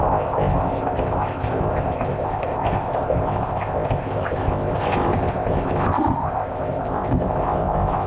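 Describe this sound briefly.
Wind buffeting the microphone over rushing water while surfing.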